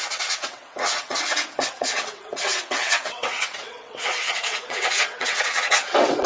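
Felt-tip Sharpie marker writing on a paper card: short scratchy strokes in quick runs, with brief pauses between words.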